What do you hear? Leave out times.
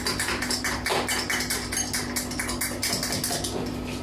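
Batter stirred by hand in a bowl, the utensil clicking and scraping against the bowl in quick bursts that stop and start, to break up lumps.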